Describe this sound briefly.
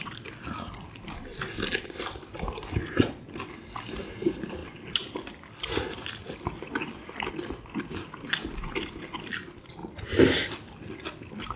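Close-miked eating of tteokbokki and fried chicken: chewing and slurping mouth sounds, with many short clicks of metal chopsticks against ceramic bowls.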